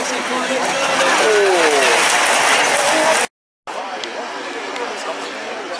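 Rallycross cars racing past, their engines and tyres making a dense, loud noise, with an engine note falling in pitch about one and a half seconds in. A voice is heard over it. The sound cuts out completely for a moment a little past halfway, then resumes quieter.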